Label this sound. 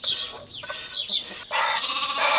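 milking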